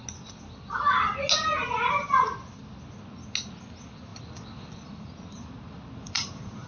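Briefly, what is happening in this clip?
Small clicks and taps of a plastic earbud charging case and its circuit board being handled.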